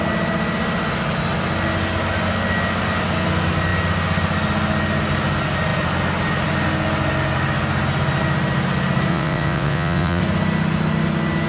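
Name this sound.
truck engine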